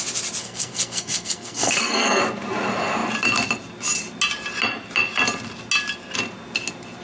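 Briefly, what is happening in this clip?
Kitchen plating sounds. Utensils scrape and clink against ceramic dishes.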